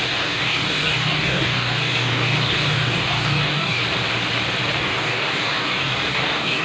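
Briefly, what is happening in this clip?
Chicken pieces and kremes batter deep-frying in oil in a wok, with a steady sizzle.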